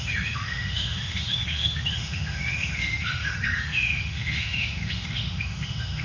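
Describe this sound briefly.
Many short, high chirping calls, scattered and overlapping throughout, over a steady low rumble.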